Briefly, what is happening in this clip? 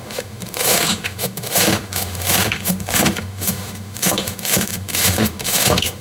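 Hands squeezing and kneading slime: dense, continuous crackling and popping of air pockets.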